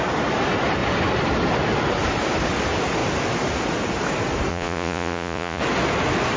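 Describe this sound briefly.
Steady wash of sea surf breaking on a beach, swelling gently now and then.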